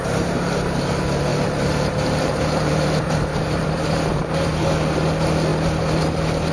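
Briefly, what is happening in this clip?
Motorcycle engine running while riding, under a steady rush of wind and road noise.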